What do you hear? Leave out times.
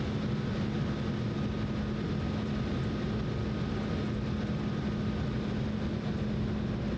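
Cabin noise of an Embraer E190 taxiing, heard from a passenger seat: its GE CF34 turbofans running steadily at low taxi power under a steady low hum.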